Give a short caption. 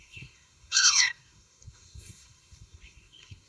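Parakeet chicks calling.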